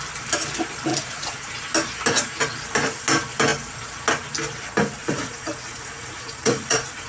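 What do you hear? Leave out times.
Slotted spatula scraping and knocking against a nonstick frying pan while stirring sardines in a simmering sauce. The clicks and scrapes are quick and irregular.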